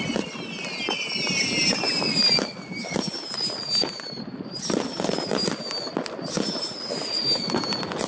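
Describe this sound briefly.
Fireworks display: a rapid, irregular string of bangs and crackles, threaded with many short falling whistles from whistling fireworks.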